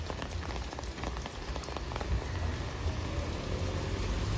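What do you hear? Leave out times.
Steady rain falling on wet pavement, with scattered single drops tapping.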